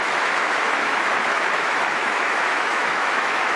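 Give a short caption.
A large audience applauding.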